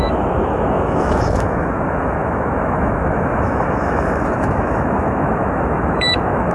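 Steady rushing noise of sea waves breaking and wind, with a brief knock about one and a half seconds in and a short high-pitched beep near the end.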